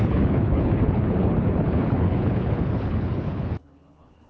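Heavy, continuous rumble of a 20-story concrete tower collapsing in a controlled implosion. It stops abruptly a little before four seconds in, and after a short hush a loud rumble of the same kind starts again near the end.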